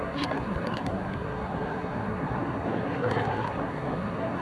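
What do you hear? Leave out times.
Steady rush of shallow seawater swirling around wading legs.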